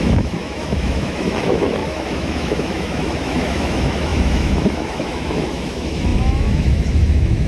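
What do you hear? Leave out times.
Wind buffeting the microphone on the open deck of a moving ferry, in uneven gusts, over a steady rush of sea water.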